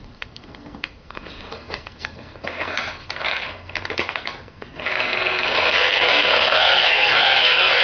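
K-Tor Pocket Socket 2 hand-cranked generator: clicks and rattles as it is handled and the crank is readied, then, a little past halfway, a steady, loud whir of its gearing as it is cranked to charge a dead MP3 player.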